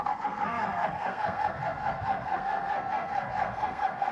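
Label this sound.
diesel engine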